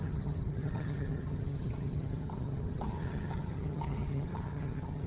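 Soft taps of a small ball landing in the hands as it is tossed and caught, about two a second, over a steady low hum of the room.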